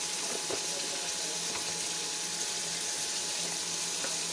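Beef pieces sizzling steadily in hot oil in an aluminium pressure cooker as the meat is browned, with a few faint clicks.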